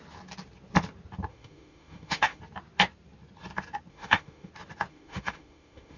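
Kitchen knife cutting a raw carrot on a wooden cutting board: about ten sharp, uneven knocks as the blade goes through and strikes the board.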